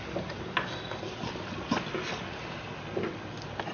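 A steel ladle stirs thin curry in a terracotta clay pot: the liquid sloshes, and the ladle clinks sharply against the pot about three times, loudest near the end.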